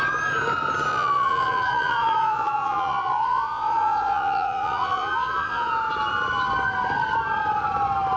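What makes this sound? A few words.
police siren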